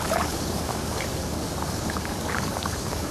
Kirchmöser Ost - Möserscher See, gentle waves
Kirchmöser, Brandenburg, gentle waves lapping at Möserscher See, wind coming from the east
(Sony PCM D50)
Brandenburg, Deutschland, 31 August, 17:34